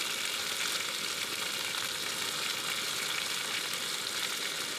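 A steak frying, a steady sizzle with small crackles.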